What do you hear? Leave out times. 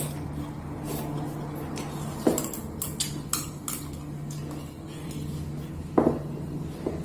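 Chopsticks and ceramic bowls clinking while someone eats: a scatter of light clicks.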